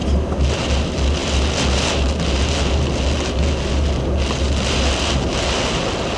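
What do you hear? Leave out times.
Hurricane wind and hard driving rain, with gusts buffeting the microphone in uneven surges.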